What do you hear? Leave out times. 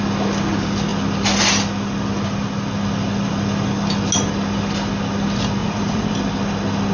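Kitchen sounds at a stove while garlic goes into a frying pan of oil: scattered light clinks and taps over a steady low hum.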